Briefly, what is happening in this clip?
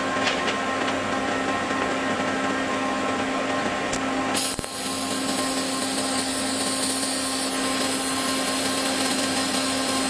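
TIG welding arc brazing a steel lathe chuck jaw with silicon bronze filler wire.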